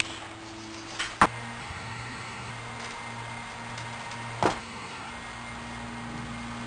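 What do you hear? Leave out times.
Sharp knocks and thumps of a person climbing onto a wooden porch railing and jumping down.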